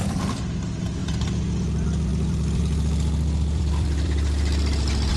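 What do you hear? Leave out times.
Formula offroad buggy's V8 engine running loud and steady.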